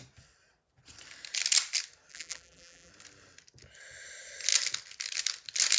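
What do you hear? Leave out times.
A Square-1 puzzle being turned fast.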